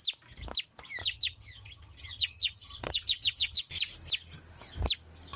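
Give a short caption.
Ciblek (bar-winged prinia) singing: long runs of rapid, high, chirping notes, each a quick downward sweep, with brief pauses between runs.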